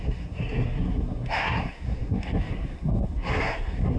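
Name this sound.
breathing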